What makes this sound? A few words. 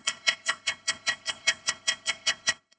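countdown timer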